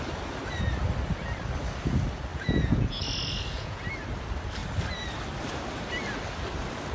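Wind and waves over open water, with wind buffeting the microphone in a couple of gusts and several short, high bird calls about once a second.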